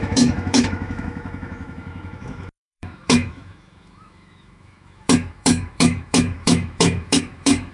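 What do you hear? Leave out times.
Screwdriver hammered into a metal engine-oil pail lid to punch an air-vent hole opposite the spout, so the oil will pour easily.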